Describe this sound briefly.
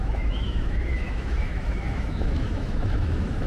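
Wind rumbling on the microphone over open-air ambience.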